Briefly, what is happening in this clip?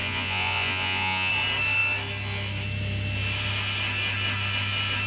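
Table saw running and cutting an epoxy-resin panel in several passes.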